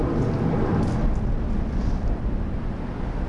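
Loud, steady low rumble of outdoor background noise, with no clear tones or separate events.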